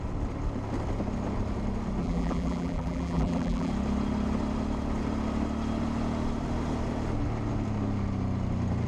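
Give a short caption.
Suzuki V-Strom 650's 645 cc V-twin engine running under way on a gravel track, its pitch rising and falling a few times with the throttle, over a steady rush of wind and tyre noise.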